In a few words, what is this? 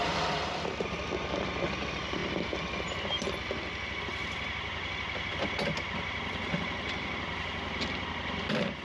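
UTV engine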